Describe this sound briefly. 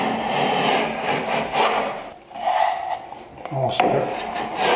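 Lee Valley Veritas iron miter plane, a low-angle plane like a supersized block plane, riding on a miter jack as it shaves end grain to a 45-degree case miter.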